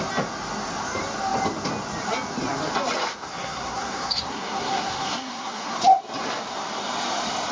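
Steam hissing steadily in the cab of a standing GWR 5205-class 2-8-0 tank locomotive, with light clicks and knocks from the footplate. A brief loud knock comes about six seconds in.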